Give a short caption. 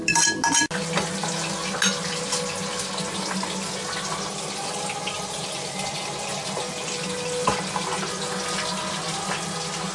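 Steady hissing kitchen background with a low hum, broken by a few sharp clinks of cookware.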